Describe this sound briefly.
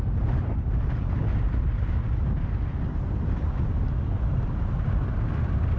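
Wind buffeting the microphone of a camera riding on a moving bicycle: a steady, loud, low rush with no clear tones or knocks.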